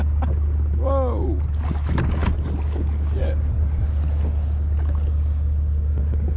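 Water slapping and splashing against a Sea-Doo personal watercraft as it rides a large ship's wake, over a steady low drone. A short voice-like sound comes about a second in.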